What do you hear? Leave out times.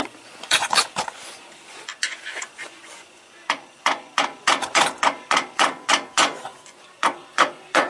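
Hand tools clinking and tapping on metal engine parts: scattered sharp metallic clicks.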